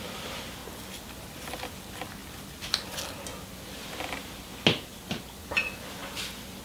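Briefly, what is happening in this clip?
Light clicks and taps of a wooden spoon against a small ceramic bowl and the frying pan as chopped green onion is scraped into the pan.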